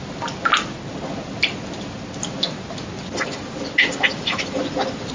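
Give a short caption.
Water drops falling irregularly into a bowl of water in a stainless steel sink, each one a short plink or small splash.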